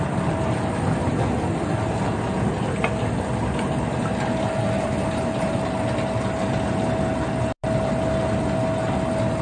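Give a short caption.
Non-woven fabric roll-cutting machine running.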